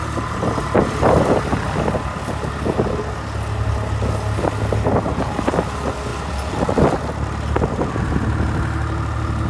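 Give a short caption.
John Deere 250 skid steer's diesel engine running as the machine drives and maneuvers, with many short knocks and clatters.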